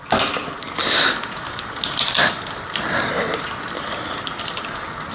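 Ratchet wrench clicking in quick runs of light clicks as it unscrews a bicycle crank bolt.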